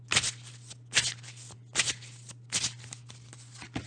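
A deck of tarot cards being shuffled by hand: about four short papery swishes, roughly a second apart.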